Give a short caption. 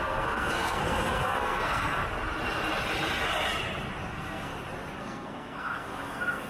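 Highway traffic passing: tyre and engine noise from trucks and cars that swells and eases off.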